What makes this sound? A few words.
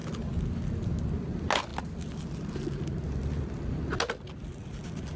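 plastic toys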